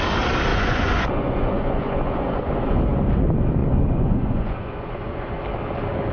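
Wind buffeting the microphone and tyre rumble on gravel from a Sur Ron electric dirt bike ridden at speed, easing slightly about five seconds in.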